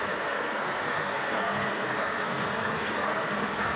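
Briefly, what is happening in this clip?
Loud, steady mechanical clatter of powerloom textile machinery running.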